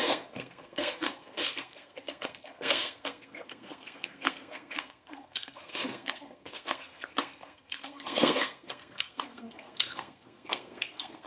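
Wet slurping and chewing of a big mouthful of jjajang ramen noodles wrapped around green onion kimchi, in irregular bursts, with the loudest slurps about half a second in, about three seconds in, and about eight and a half seconds in.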